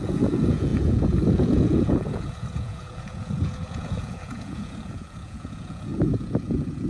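Kubota M6040SU tractor's diesel engine running under load as it pulls a rotary tiller through wet paddy mud. It is a dense low rumble that eases off about two seconds in and picks up again about five and a half seconds in.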